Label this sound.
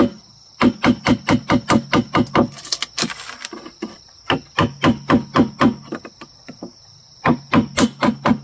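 bamboo knocking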